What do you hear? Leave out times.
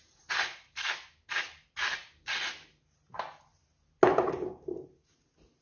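Hand-twisted spice mills grinding over a bowl.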